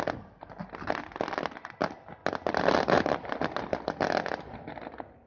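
Aerial fireworks shells bursting in rapid succession, a quick run of sharp bangs and crackles that packs densest in the middle and dies away near the end.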